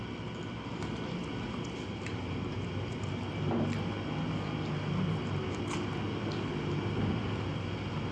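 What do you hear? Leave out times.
Spaghetti being eaten up close: wet slurping and chewing of noodles, with a metal fork clicking sharply against a ceramic plate several times.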